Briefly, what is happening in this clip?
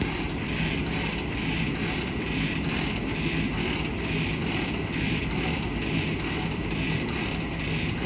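Stanko 7A420 vertical slotting machine running with its table moving on longitudinal power feed in reverse.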